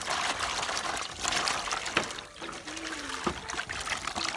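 Water pouring and trickling into a plastic basin and splashing as hands rub cut yardlong beans clean in it. The pouring is loudest for the first two seconds or so, then it eases into quieter sloshing with a few small knocks.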